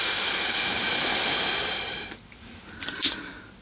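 Breath blown through a plastic drinking straw onto wet acrylic paint to spread it into poppy petals: a steady airy hiss that fades out a little over two seconds in, followed by a single short click.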